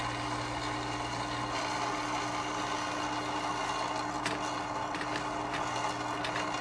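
Electric toy train barrel loader running with a steady buzz as its ramp carries small wooden barrels up toward a gondola car. From about halfway through, the barrels give a scatter of light clicks and knocks against each other.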